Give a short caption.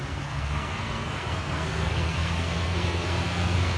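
A motor vehicle passing.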